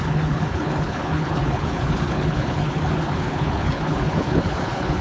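Steady outdoor rumble of passing road traffic mixed with wind buffeting the microphone.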